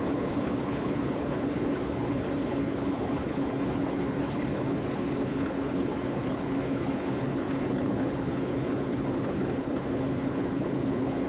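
Interior cabin sound of a 2007 Ford Focus SES four-cylinder sedan cruising at about 50 mph: a steady engine hum over tyre and road noise. The engine is running smoothly.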